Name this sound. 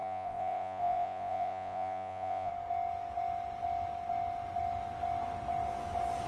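freight train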